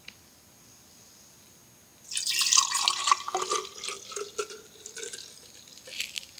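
Milk poured from a paper carton into a glass pitcher: a splashing pour begins about one and a half seconds in and tapers off, with one sharp click near the end.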